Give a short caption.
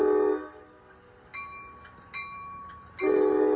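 NJ Transit train horn sounding four blasts.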